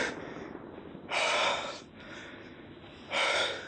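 A young man breathing hard: two loud, sharp breaths about two seconds apart, each about half a second long.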